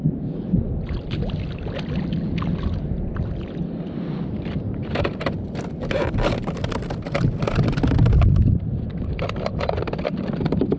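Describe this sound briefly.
Wind buffeting the microphone and water around a fishing kayak's hull.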